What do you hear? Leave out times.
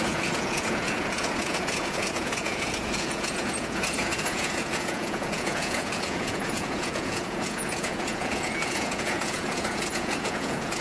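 Fruit weighing and grading line running, its chain of plastic fruit-cup carriers and drive motors giving a steady, dense mechanical clatter.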